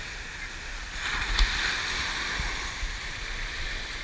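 Ocean surf washing up the beach, a hiss that swells about a second in, over a low rumble. One sharp click about one and a half seconds in is the loudest moment.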